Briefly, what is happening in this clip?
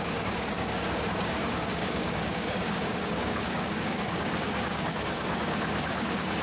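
Sawmill saw and its engine running loudly and without a break: a dense hiss over a steady low drone.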